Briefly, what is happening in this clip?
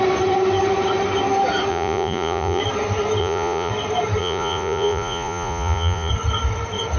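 A train pulling away and receding.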